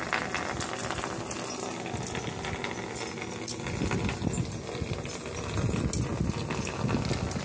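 A small dog splashing and moving through shallow water in a plastic kiddie pool.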